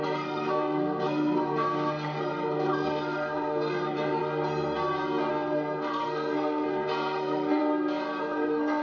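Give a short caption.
Swinging church bells, cast by Rüetschi in 1888 and tuned E-flat, G, B-flat and high E-flat, ringing together in a continuous peal. The strikes overlap without a break.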